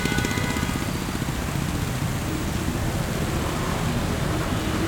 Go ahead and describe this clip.
Soundscapes > Urban
Binondo, Manila Philippines
The oldest Chinatown outside China hums with the rhythm of woks, bargaining voices, and footsteps weaving through tight alleys. Filipino and Chinese cultures blend in a sensory symphony of food and trade. Specific sounds you can hear: people chatter, bargaining voices, and vehicle sounds, and more.
Binondo, Field-Recording, Filipino-Chinese, Jeepneys, Manila, Market, People, Street, Urban, Vehicles